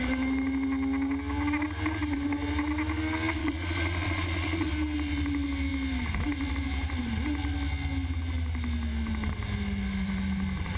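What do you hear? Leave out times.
Sport motorcycle engine heard from an onboard camera, pulling at high revs.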